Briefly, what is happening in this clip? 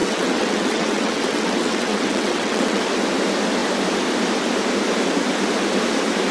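Small river waterfalls pouring over rock ledges into pools: a steady, even rush of falling water that never changes.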